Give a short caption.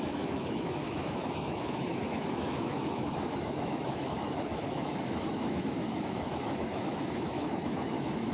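Vande Bharat electric multiple-unit train passing close by.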